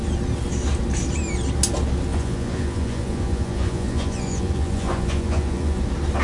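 Steady low background hum with faint, short high squeaks now and then and a few sharp clicks.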